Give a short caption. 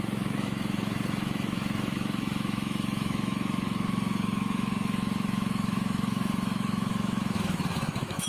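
Honda GP200 196 cc single-cylinder four-stroke OHV petrol engine running steadily at a fast, even speed.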